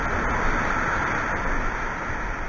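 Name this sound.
white water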